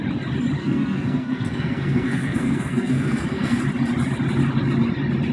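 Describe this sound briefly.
Freight train of open wagons rolling past: a steady rumble of steel wheels on the rails with scattered light clicks.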